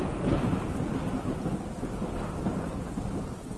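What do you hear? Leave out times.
Thunderstorm.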